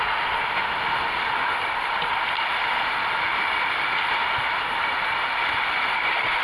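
Whitewater rapids rushing steadily around a kayak, with a couple of faint knocks.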